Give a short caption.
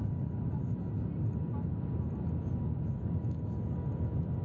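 Steady low rushing noise inside the cabin of the Shanghai Transrapid maglev train cruising at 300 km/h, with a thin steady high whine over it.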